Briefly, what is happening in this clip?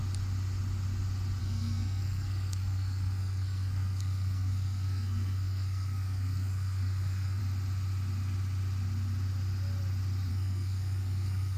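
Steady low hum from electric trains standing at a station platform, unchanging throughout.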